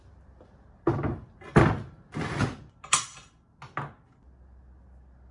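Flat steel plate laid down on a wooden workbench and handled into place, with small items set on it: a string of about six knocks and clunks over some three seconds, the loudest near the two-second mark.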